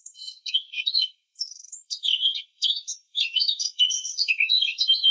Sound effects > Animals
A morning recording of an Eurasian Blackcap. Edited in Rx11.
nature, songbird